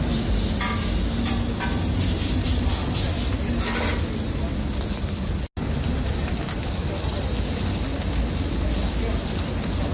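Chopped beef gopchang sizzling on a flat iron griddle in a steady hiss, with a metal spatula scraping and clicking against the steel plate a few times in the first half. A split-second dropout about five seconds in breaks the sound, then the sizzling carries on.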